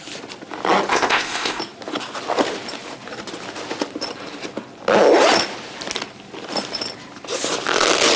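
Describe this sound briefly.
A padded nylon carry bag for an infusion pump being closed and handled: a zip drawn in a series of short scraping pulls, with fabric rustling between them.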